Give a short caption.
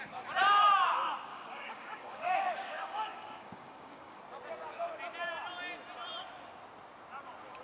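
Players' shouts calling out across the pitch in short, raised bursts.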